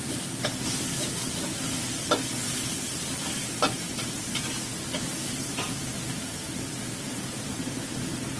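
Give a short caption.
Minced pork sizzling in a wok while a metal wok ladle stirs and scrapes it, with sharp clicks of metal on the wok.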